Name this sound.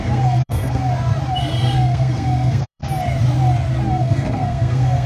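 siren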